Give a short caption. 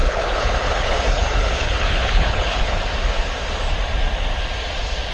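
Airbus A320 jet engines spooling up to takeoff thrust.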